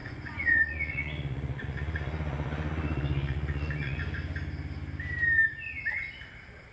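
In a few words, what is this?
motorcycle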